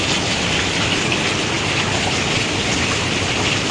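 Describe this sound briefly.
Heavy rain pouring steadily on pavement and grass: an even, unbroken hiss.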